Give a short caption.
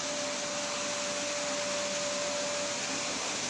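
Rotary carpet-cleaning machine with a solution tank running, a steady whirring rush over a constant hum.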